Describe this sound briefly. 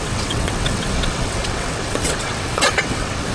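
Cooking at a wok over a wood fire: a few sharp clicks and knocks over a steady hiss.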